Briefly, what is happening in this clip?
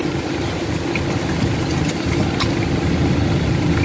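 A car engine idling, heard from inside the cabin: a steady low hum that slowly grows louder, with a few faint clicks.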